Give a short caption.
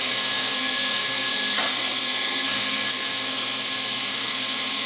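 Stationary woodworking machine running steadily with a high, even whine while a long board is fed through it.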